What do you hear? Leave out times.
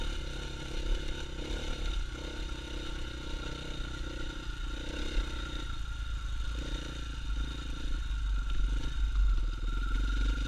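KTM 450 EXC enduro motorcycle's single-cylinder four-stroke engine running while the bike is ridden, its sound swelling and dipping repeatedly with the throttle.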